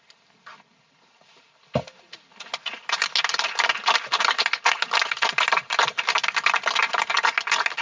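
A single thump about two seconds in, then a small audience breaking into applause about a second later and clapping steadily on.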